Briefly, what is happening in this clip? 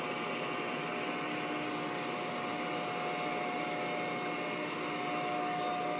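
LEGO train's small electric motor whirring steadily with a constant high whine, its plastic wheels rolling over plastic track as the coaches pass close by.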